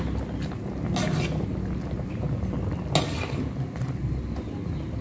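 Metal spatula scraping and knocking against an aluminium wok while stirring chicken simmering in thick coconut-milk sauce, done to keep the coconut milk from splitting. Three strokes, the sharpest about three seconds in, over a steady low rumble.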